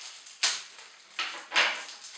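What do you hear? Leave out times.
Thin plastic packaging film crinkling and rustling in irregular bursts as it is handled and pulled off a new pair of over-ear headphones, with a few sharper clicks in between.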